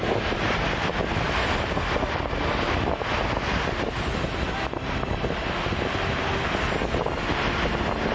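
Strong wind buffeting the microphone over rough sea surf breaking against a rocky shore, a loud steady roar that swells every few seconds.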